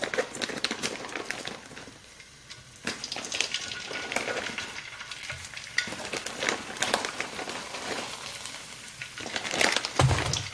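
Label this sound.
frying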